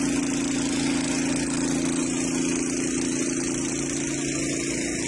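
An engine running steadily at an even speed, a constant hum with no revving.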